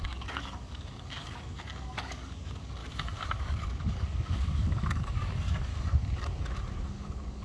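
Scissors cutting a sheet of paper with irregular crisp snips, over a steady low rumble that swells slightly midway.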